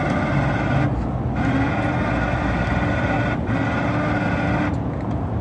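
Electric winch on a tow pickup whining as it pulls a motorcycle up the loading ramp, run in bursts of one to two seconds with short pauses between them.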